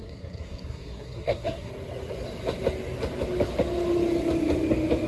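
A JR Kyushu 787 series electric express train approaches and runs past close by, growing louder. Its wheels click over the rail joints, and a humming tone slowly drops in pitch as it goes by.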